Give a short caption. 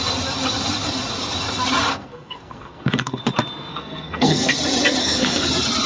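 Gola ice-shaving machine shaving a pressed block of ice into fine ice, a steady harsh scraping.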